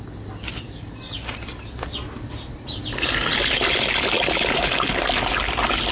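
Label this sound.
running water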